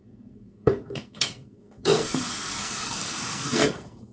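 A few light knocks, then a kitchen tap runs in a steady stream for about two seconds and is shut off.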